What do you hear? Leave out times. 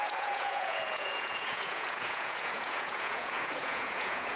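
Audience applauding.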